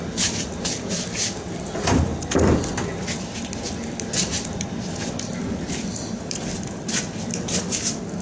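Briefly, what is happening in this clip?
Wood fire burning in a metal drum grill, crackling with irregular sharp pops over a steady low hiss. A few louder pops stand out.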